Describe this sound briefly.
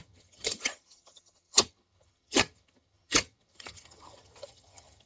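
Glossy slime being squeezed, pressed together and stretched by hand: irregular sharp wet pops and clicks with softer squelching between them.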